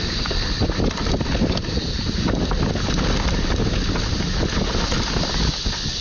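Mountain bike descending a rough dirt trail: wind buffeting the camera microphone over the tyre noise, with frequent short rattles and knocks from the bike over bumps.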